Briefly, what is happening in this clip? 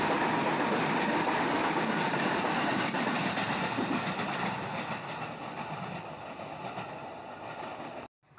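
KRL electric commuter train passing close by, its wheels clattering over the rail joints.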